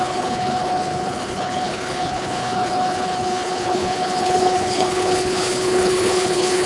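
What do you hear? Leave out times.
WPC plastic profile extrusion line running: a steady machinery drone of motors and fans.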